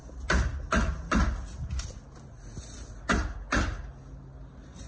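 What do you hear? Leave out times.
Hammer driving felt nails into the timber edge of a shed roof to fix the roofing felt. Sharp strikes come in short runs of two or three, about a dozen in all.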